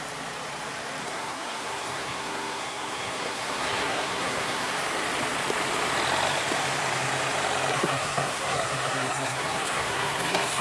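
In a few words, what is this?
vehicle engine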